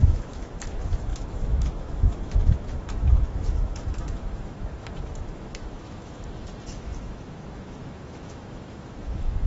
Berlin: Vermessungspunkt Friedelstraße / Maybachufer - Klangvermessung Kreuzkölln ::: 01.04.2011 ::: 01:18
1 April, ~01:00